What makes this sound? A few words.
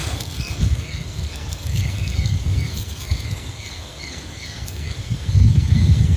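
bird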